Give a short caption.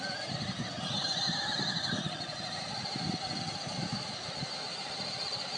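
Battery-powered ride-on toy truck driving across sand: a steady high whine from its electric motor and gearbox, over irregular low rumbling from the wheels.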